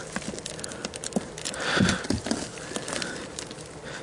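Hands tearing apart a wet, root-bound potato root ball in a plastic wheelbarrow. Roots rip and damp soil crumbles, with scattered crackles and a soft knock about two seconds in.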